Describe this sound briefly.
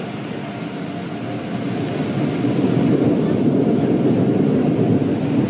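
Automatic car wash drying blowers running: a loud, steady rush of air, muffled through the car's windows and body.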